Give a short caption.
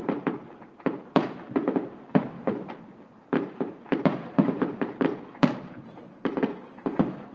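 Aerial fireworks shells bursting in quick succession: dozens of sharp bangs, each trailing off.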